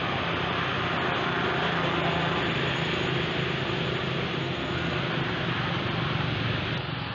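Steady background noise: an even hiss over a low hum, with a faint constant high-pitched whine.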